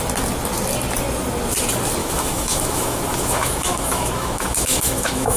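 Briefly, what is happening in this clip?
Scattered light clicks, taps and rustles of hands working with craft materials on a table.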